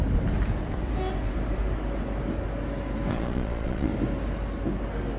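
Two GB Railfreight diesel locomotives running light, coupled together, with a steady engine rumble and the clatter of wheels over the points.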